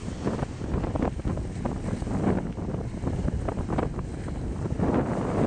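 Wind buffeting the microphone: a gusty, uneven low rumble with no bird calls heard.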